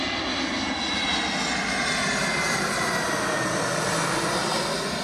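Jet airliner on final approach passing low overhead: a steady engine roar with a thin whine that slowly falls in pitch, building to its loudest about three and a half to four and a half seconds in.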